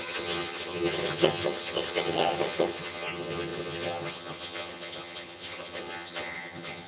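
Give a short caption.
A flat metal spatula stirring and scraping chopped onion and green chilli as they sizzle in oil in a metal kadai, with repeated scrapes and taps against the pan.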